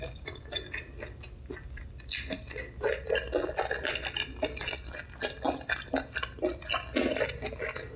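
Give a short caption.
Close-miked wet chewing and lip smacking of chewy stir-fried webfoot octopus, full of sharp irregular clicks and squelches.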